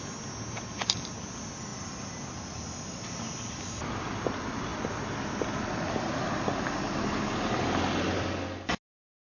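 Outdoor ambience: a steady wash of background noise with a few faint clicks. A high hiss drops out partway through, a low hum rises later, and the sound cuts off abruptly near the end.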